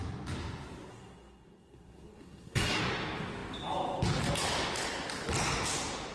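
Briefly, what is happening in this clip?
Volleyball being played in a gymnasium: repeated thuds of the ball being struck and hitting the wooden floor, echoing in the hall, with players' voices calling out.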